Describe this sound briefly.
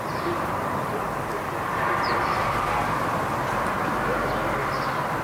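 Outdoor garden ambience.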